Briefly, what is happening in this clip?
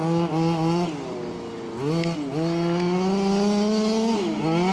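HPI Baja 5SC 1/5-scale RC truck's two-stroke petrol engine revving up and down as the throttle is worked, in repeated short blips.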